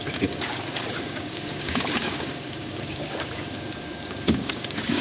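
Water splashing and dripping as a long-handled landing net is drawn through a pond and lifted out with a fish in it, with a few sharper splashes, over a faint steady hum.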